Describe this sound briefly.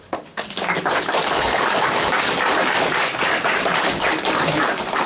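Audience applauding.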